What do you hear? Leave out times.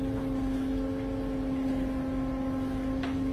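Fishing boat's deck machinery running with a steady, unchanging hum, one strong pitch with overtones over a low rumble.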